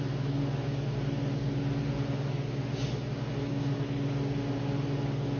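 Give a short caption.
A steady low hum with fainter higher overtones, unchanging throughout.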